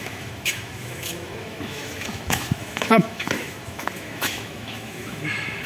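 A man shouting "up" once, a push-up command, about two and a half seconds in. A few short sharp clicks are scattered through the rest over a low steady background.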